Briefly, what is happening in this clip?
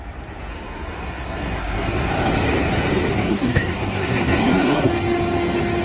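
Indian Railways electric-locomotive-hauled express train approaching and passing at speed.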